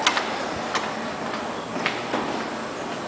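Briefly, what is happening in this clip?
Footsteps on a hard tiled floor.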